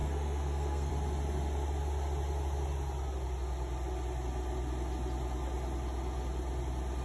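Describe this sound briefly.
Caterpillar crawler bulldozer's diesel engine running steadily.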